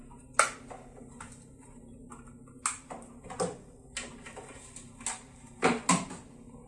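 Clicks and light knocks from cables being plugged into a plastic Android TV box and the box being handled, about seven of them spread over several seconds, over a faint steady hum.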